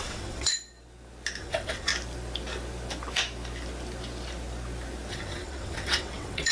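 Hard shell of a cooked lobster being cracked and cut apart: a series of sharp clicks and cracks, the loudest about half a second in and a cluster near the end, with lighter clinks of utensils in between.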